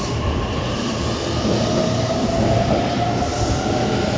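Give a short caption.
JR East E657 series limited-express train accelerating away along the platform. Its electric traction motors give a whine that rises in pitch, and wheel clatter builds as the cars pass.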